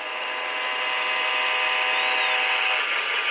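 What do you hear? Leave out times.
HO scale model trains running on the layout: a steady whirring of the locomotive motors and wheels rolling on the rails, with a thin high whine.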